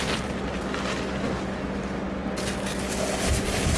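Plastic bubble wrap and a plastic bag rustling and crinkling in the hands as a ceramic mug is unwrapped, with a sharp crackle right at the start. The rustling picks up again after about two and a half seconds.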